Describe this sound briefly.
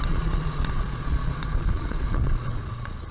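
Motorcycle engine running with wind on the microphone.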